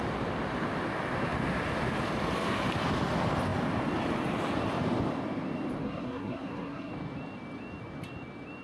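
Cars and a van driving through over a level crossing, loudest in the first half. From about five seconds in, as the barriers come down, the crossing's yodel alarm warbles about twice a second over the fading traffic.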